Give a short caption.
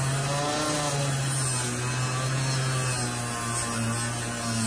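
Small 3-inch bench grinder with a fabric buffing wheel running as a vintage pocket knife is cleaned on it, its motor whine wavering in pitch.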